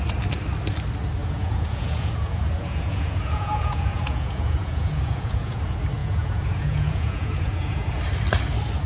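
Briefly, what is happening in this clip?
Steady high-pitched drone of insects, with a few faint clicks scattered through it.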